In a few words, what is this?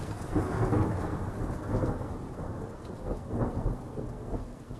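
thunderstorm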